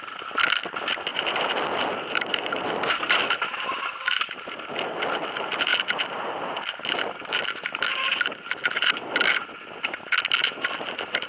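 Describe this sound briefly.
Mountain bike descending a rough dirt and gravel forest trail at speed, heard up close: tyre noise over the stony ground with a dense run of sharp knocks and rattles from the bike, over wind noise.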